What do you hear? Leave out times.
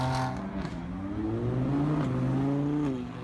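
Sports cars and supercars accelerating hard past, one after another. Each engine note climbs and drops back at the gear changes, in several separate runs.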